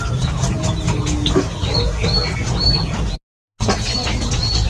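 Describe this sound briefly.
Village yard sounds of chickens clucking.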